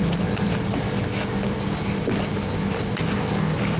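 Hands kneading soft maida dough on a granite countertop: scattered faint taps and soft slaps of the dough being pressed against the stone, the clearest about three seconds in, over a steady low hum.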